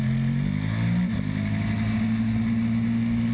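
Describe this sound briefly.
Twin-cylinder road-racing motorcycle engine at race pace.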